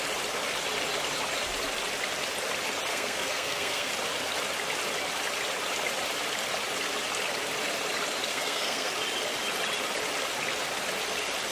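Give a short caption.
Steady rush of a stream flowing, an even watery hiss.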